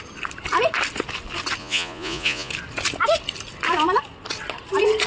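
Short, separate calls and babble from young children's voices, with scattered faint clicks between them.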